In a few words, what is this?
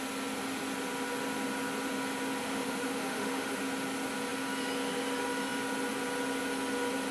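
TIG welding arc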